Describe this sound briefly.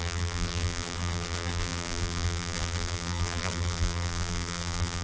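Steady low wind rumble on the microphone over floodwater running off a roadside storm drain.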